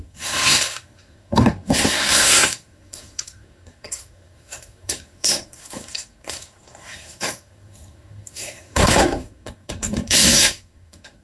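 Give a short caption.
Circuit boards and small metal parts clattering as they are handled on a workbench.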